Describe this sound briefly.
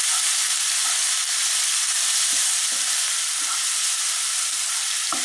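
Ginger, garlic and green chilli paste sizzling in hot coconut oil with curry leaves in a non-stick frying pan, with a steady hiss throughout. It is stirred with a spatula that knocks against the pan a few times.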